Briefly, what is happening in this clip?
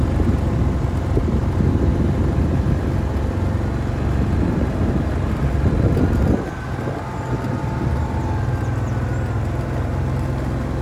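A farm vehicle's engine running steadily at low speed.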